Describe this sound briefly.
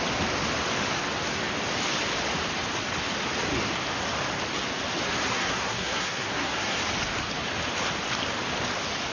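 Whitewater rapids rushing around a raft as it runs through them. The rush eases gradually as the raft comes into calmer water.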